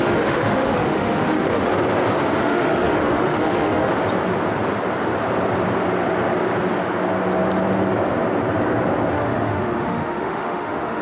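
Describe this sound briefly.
Airbus A380 jet engines on approach to land.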